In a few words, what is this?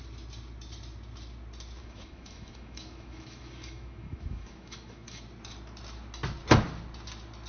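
microwave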